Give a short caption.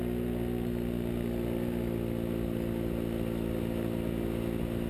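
2012 Can-Am Renegade 1000's Rotax V-twin engine running hard at high revs.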